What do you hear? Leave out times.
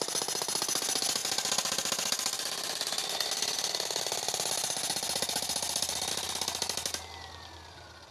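Corded electric demolition hammer breaking up rock with rapid, steady hammering.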